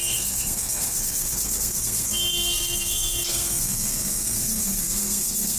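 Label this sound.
hiss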